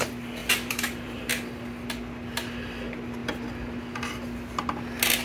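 Scattered light metal clicks and taps, about ten of them, as a carburetor is handled and fitted onto its mounting studs on a Vespa scooter engine, with a louder cluster of clacks near the end. A faint steady hum runs underneath.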